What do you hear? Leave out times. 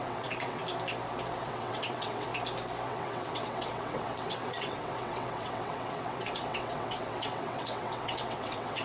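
Bacon-wrapped chicken deep-frying in a skillet of hot grease: a steady sizzle full of small crackling pops.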